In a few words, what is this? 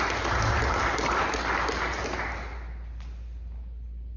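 applause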